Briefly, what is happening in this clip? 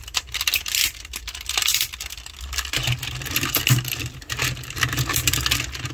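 Plastic clicks, snaps and rattles of a Tobot transforming car-robot toy being folded by hand into robot form.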